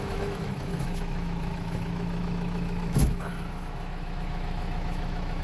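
Kubota M7040's four-cylinder diesel engine running steadily, heard from inside the tractor cab, with a single loud clunk about three seconds in.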